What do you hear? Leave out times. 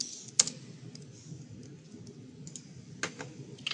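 Computer keyboard keys clicking in a few scattered, unhurried keystrokes over steady low background noise.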